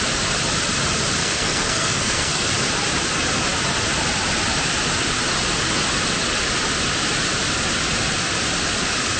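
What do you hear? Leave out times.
Steady, unbroken rush of a twin waterfall, two falls pouring down rock into a plunge pool.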